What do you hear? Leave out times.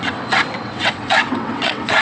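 Metal bench plane shaving a thin pine board in quick, uneven strokes, each pass a short rasping swish.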